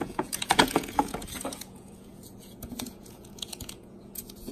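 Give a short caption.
Cardboard canister firework shells handled and set down one by one on a wooden table, with packaging rustling.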